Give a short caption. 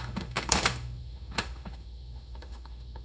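Small push-on retaining clips being pried off the back of an emblem with a screwdriver.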